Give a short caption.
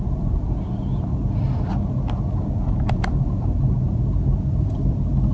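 Steady engine hum and road rumble heard from inside a moving car's cabin, with a few short faint clicks.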